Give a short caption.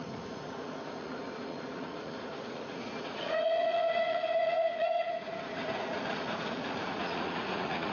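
Merchant Navy class steam locomotive 35028 Clan Line sounds its whistle.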